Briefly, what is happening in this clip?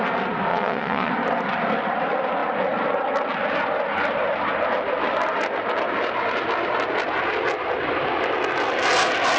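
RAF Eurofighter Typhoon's twin jet engines in a display flypast, a continuous loud jet roar.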